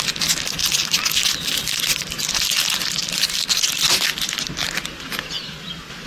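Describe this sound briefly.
A soap bar's wrapper being crinkled and torn open by hand.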